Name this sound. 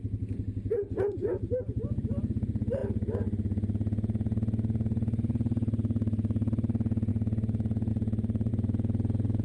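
ATV engine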